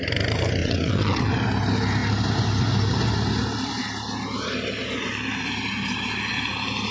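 Tractor engine running steadily as it works a wheat harvest, its tone sweeping down and back up through the middle and dropping slightly after about four seconds.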